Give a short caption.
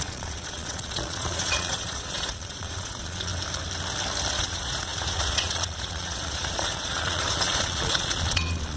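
Marinated chicken pieces deep-frying in hot oil, a steady sizzle and bubbling.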